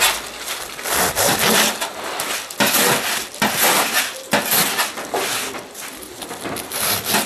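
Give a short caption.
A knife sawing through the crisp breadcrumb crust of deep-fried croquette toast, giving loud crunching in repeated strokes, with a couple of short pauses between cuts.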